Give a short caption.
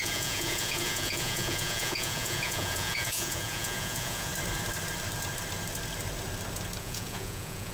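Logan 922 metal lathe running, its three-jaw chuck spinning.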